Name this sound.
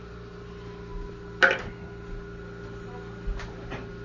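spatula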